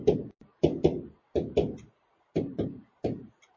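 Pen knocking against a writing board as numbers and symbols are written: a series of short knocks in small groups of two to four, with brief pauses between the groups.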